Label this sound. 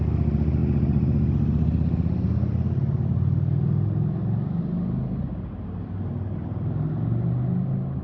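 bus engine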